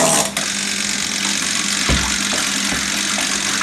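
Costway mini twin-tub washing machine running with a steady motor hum and a few faint ticks as it drains its water out through the pipe, after a short louder rush at the very start.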